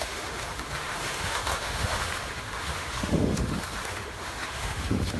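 Splashing of two children swimming, their arm strokes and kicks breaking the water in an uneven rhythm, with wind buffeting the microphone in low gusts.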